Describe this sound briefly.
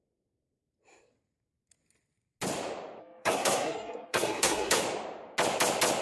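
AR-15 rifle fired in quick strings of shots, each shot trailing off in an echo. The shooting comes in two flurries.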